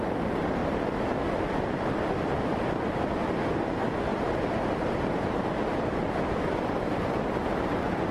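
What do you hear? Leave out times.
Onboard sound of a Skyshadow S800 FPV flying wing in steady cruise: a constant rush of airflow over the camera, mixed with the drone of its electric pusher propeller.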